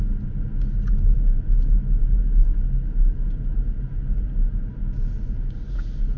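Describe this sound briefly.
Car driving on city roads: a steady, loud, low rumble of engine and road noise.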